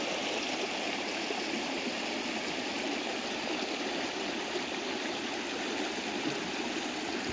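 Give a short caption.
Small rocky stream running over low cascades and ledges: a steady, even rush of water.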